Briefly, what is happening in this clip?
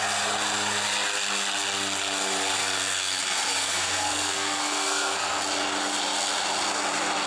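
North American Rockwell OV-10 Bronco's twin turboprop engines and propellers running steadily as the aircraft lands and rolls out.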